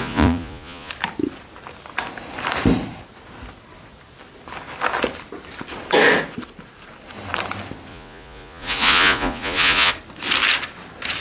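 Pages being leafed through and handled at a wooden lectern: a series of short rustles and soft knocks, coming thickest a little before the end.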